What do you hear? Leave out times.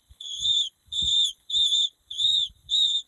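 Palmyra palm leaf whistle.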